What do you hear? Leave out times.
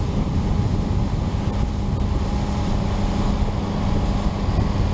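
Motorboat engine running steadily under way, a constant hum, with wind on the microphone and water rushing past the hull.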